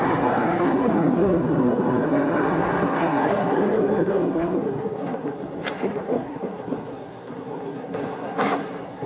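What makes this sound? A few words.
diesel train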